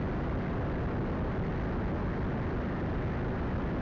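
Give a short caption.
Loud, steady wind noise buffeting a vehicle-mounted camera's microphone at highway speed, with a steady engine drone beneath it.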